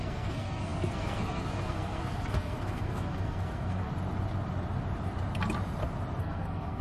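Steady low drone of a car's engine and road noise heard inside the cabin while driving, with a faint click about five and a half seconds in.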